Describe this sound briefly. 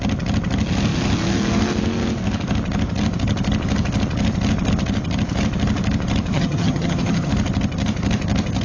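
Dragster engine idling loudly with a rapid, even throb while the car creeps forward at low speed.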